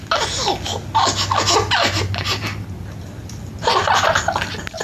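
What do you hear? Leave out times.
A baby laughing in bursts of giggles.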